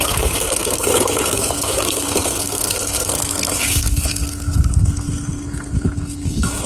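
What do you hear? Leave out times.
Water running out of a garden hose and pouring into a half-full plastic bucket, with some spilling onto gravel. It is flush water being back-flushed through a car's heater core.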